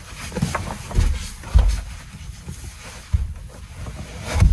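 Muffled low thumps and knocks of boots being handled in a cramped wooden camper space: four short bumps, the loudest near the end.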